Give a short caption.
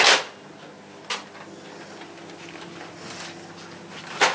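Toy Nerf foam-dart blasters being worked and fired rapidly, in two bursts of sharp plastic clacks.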